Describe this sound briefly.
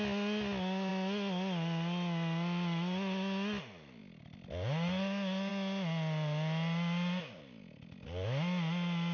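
Stihl MS 462 C-M two-stroke chainsaw running at full throttle and cutting into dead red gum, its note sagging and recovering under load.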